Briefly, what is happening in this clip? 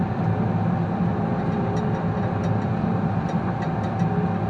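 New Holland T5 tractor's diesel engine running steadily, heard from inside the cab, with a constant whine over the engine noise and a few faint ticks.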